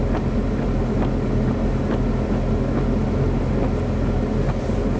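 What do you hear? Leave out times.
A vehicle engine running steadily at one unchanging pitch, under a loud rushing of blizzard wind.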